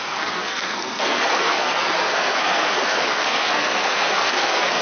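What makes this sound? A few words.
floodwater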